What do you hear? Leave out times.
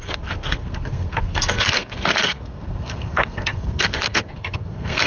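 Cordless driver with a socket run in a series of short bursts, spinning out the bolts of a John Deere tiller's chain-case cover, with metallic clinks of socket and bolts. This is the chain gearbox being opened up to check a suspected broken drive chain.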